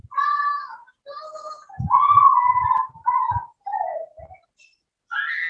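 A cat meowing, about six short meows in a row, some bending in pitch, heard through a video-call connection.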